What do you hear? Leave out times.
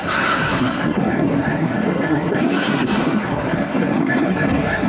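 A diesel train running on the rails.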